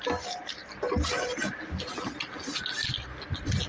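Close-miked eating: irregular wet clicks and smacks of chewing, with fingers scraping the last curry and rice from a steel plate.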